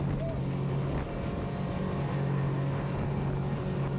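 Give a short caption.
Motorboat engine running with a steady low drone, with wind buffeting the microphone.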